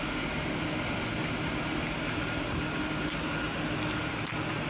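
ICE high-speed train standing at the platform, its onboard equipment giving a steady hum with low tones held throughout. Two short clicks come about three and four and a half seconds in.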